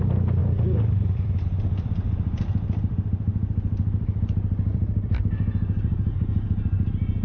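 Motorcycle engine running at low speed with a steady, fluttering low rumble, heard from the rider's helmet, with a few sharp clicks.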